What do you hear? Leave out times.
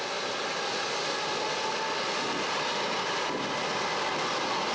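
Airbus A330-200's two Rolls-Royce Trent 700 turbofans at take-off power as the airliner rolls down the runway.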